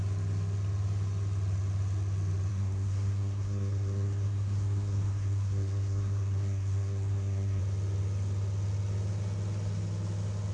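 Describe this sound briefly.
International Farmall 806 tractor engine running steadily under load, pulling a PTO-driven forage harvester that is chopping standing corn. The harvester runs behind it, and the combined sound holds even and loud with a strong low engine note throughout.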